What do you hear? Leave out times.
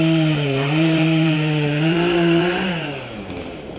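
Bow-mounted electric trolling motor whining steadily, its pitch stepping up and down as the speed changes.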